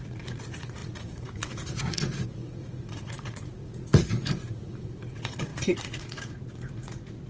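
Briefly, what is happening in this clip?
Small plastic LEGO pieces being picked up and handled on a table: scattered light clicks and taps.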